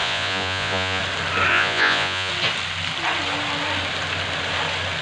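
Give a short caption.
Onion and green chilli paste with ground spices sizzling in oil in a nonstick pan while a wooden spatula stirs and scrapes it, frying the masala base.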